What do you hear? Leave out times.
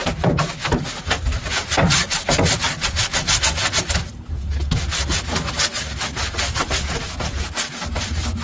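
Hand brush scrubbing the underside of a steel pickup hood: a continuous scratchy rubbing, with a few sharp knocks where the brush or hand strikes the hood, and a couple of short pauses.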